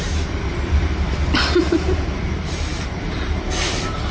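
A child blowing short puffs of breath at the flower on top of a toy pen, about four puffs a second or so apart, over a steady low rumble.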